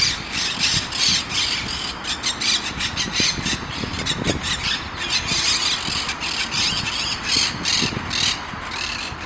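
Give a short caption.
Young monk parakeets chattering with a continuous stream of harsh, rapid, scratchy squawks.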